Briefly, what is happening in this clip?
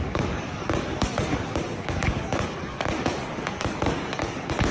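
Fireworks display.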